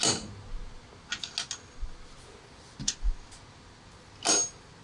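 Scattered light metallic clicks and clinks of gearbox parts being handled in a Minsk 125 engine's open aluminium crankcase, with two sharper clacks, one just after the start and one near the end.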